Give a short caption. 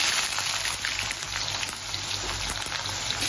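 Hot oil sizzling and crackling in a steel wok as sliced onions go into it.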